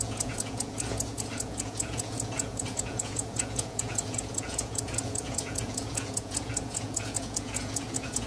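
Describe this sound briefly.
Howard Miller Worthington mantel clock's mechanical balance-wheel movement ticking rapidly and evenly, a light watch-like tick.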